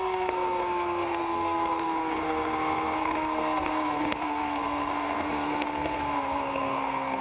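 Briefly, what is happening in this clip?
Onboard sound of a Kawasaki ZX-6RR's inline-four engine running hard on track, its pitch easing slowly down as the bike leans into a long corner.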